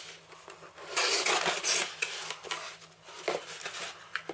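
Knife blade slicing and scraping through packing tape on a cardboard box in rasping strokes, with a sharp click about three and a half seconds in.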